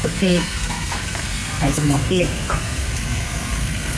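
Two cats eating rice mixed with fish off a plate, close to the microphone: a steady run of small chewing and smacking noises.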